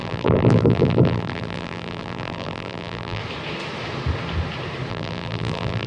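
Steady hiss of an old 1930s film soundtrack, with a short louder sound between about half a second and a second in.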